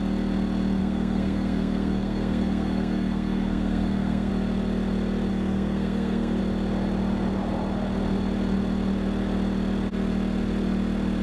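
WEN 2000-watt inverter generator's small four-stroke engine running at a steady, unchanging speed: a constant hum.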